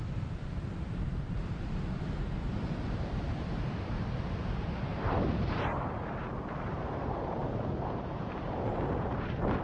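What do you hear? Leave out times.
Wind rushing past a GoPro's microphone during a descent in flight, with the engine throttled back to idle.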